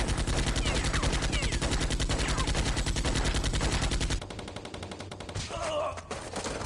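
Rapid automatic gunfire in a long, continuous burst, dropping off to quieter, continuing fire about four seconds in.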